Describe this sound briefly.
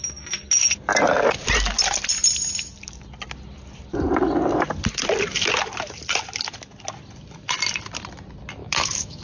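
Glass bottles tumbling down stone steps and smashing, with glass shards clinking and skittering across the stairs.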